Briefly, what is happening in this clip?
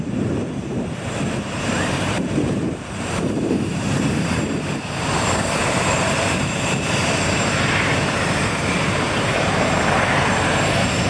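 Airbus Helicopters EC145 T2 in flight: a steady rotor and turbine noise with a thin high whine from its turbines and shrouded Fenestron tail rotor.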